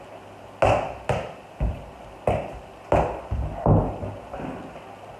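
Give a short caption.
Soccer ball thudding.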